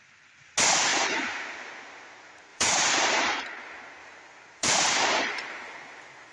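Three shots from a Stoeger STR-9C 9mm compact pistol, fired slowly about two seconds apart. Each report rings out and fades over about a second.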